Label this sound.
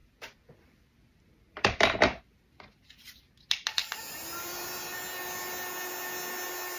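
handheld fan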